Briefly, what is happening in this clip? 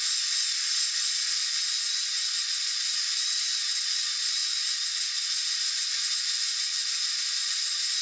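Table saw running steadily while a Douglas fir cylinder is turned against the tilted blade to round its bottom edge, heard as a thin, even hiss with no low rumble.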